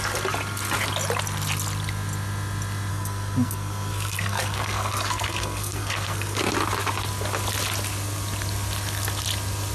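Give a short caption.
Water splashing and trickling in a few irregular bursts as a mesh net holding fish fry is worked in a bucket of water and lifted out, dripping. A steady low hum runs underneath.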